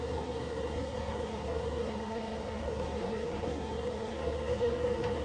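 Fishing boat's engine and deck machinery running with a steady, unchanging hum.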